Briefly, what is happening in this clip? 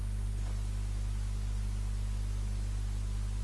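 Steady low electrical hum with a stack of evenly spaced overtones over a faint hiss: the recording's noise floor, unchanging throughout.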